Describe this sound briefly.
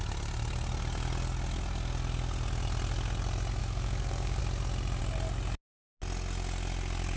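Diesel engines of a Mahindra Arjun Ultra 555 tractor and a JCB 3DX backhoe loader running under heavy load as the tractor hauls a loaded trailer through soft mud.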